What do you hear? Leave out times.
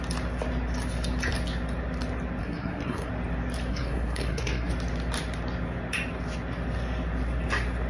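Close-up eating sounds: chewing, with small clicks and scrapes of a plastic fork in a styrofoam takeout container, over a steady low hum.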